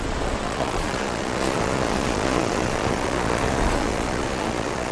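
Steady rushing wash of sea waves, mixed with wind buffeting the microphone.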